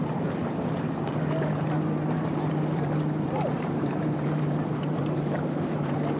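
A steady low motor hum, with wind on the microphone over it.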